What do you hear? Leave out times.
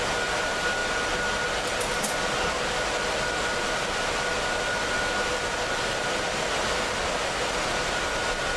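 Steady machine hum, like fans and air handling, with a couple of constant whining tones over an even rush of noise and an occasional faint tick.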